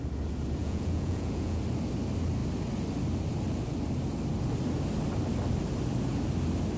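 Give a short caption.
Lifeboat running at speed.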